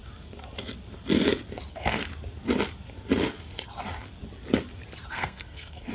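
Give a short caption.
Close-miked chewing of crunchy freezer frost.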